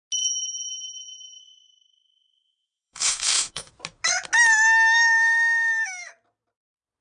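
A single bell-like ding rings and fades over about two seconds. About three seconds in, a white rooster flaps its wings in a few quick bursts, then crows once in a long, steady call that drops in pitch at the end.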